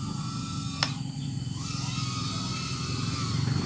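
Micro FPV drone's motors whining in flight, their pitch sliding up and down with the throttle, over a steady low rumble. There is a sharp click about a second in.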